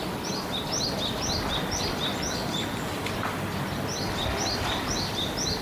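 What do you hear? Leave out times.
A small songbird singing the same short phrase over and over.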